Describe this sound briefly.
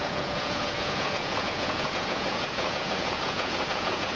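Raisin color sorting machine running: a steady, dense mechanical rush with hiss as raisins stream down its chutes, over a faint steady hum.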